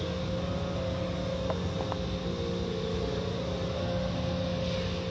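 Automatic car wash heard from inside the car: the steady hum and rush of the wash machinery, with water spray and cloth brush strips sweeping over the windshield.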